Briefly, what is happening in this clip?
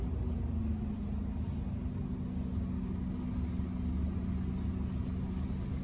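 Scania OmniCity double-decker bus heard from inside the passenger saloon: a deep engine rumble with an engine note that rises and falls several times as the bus speeds up and eases off.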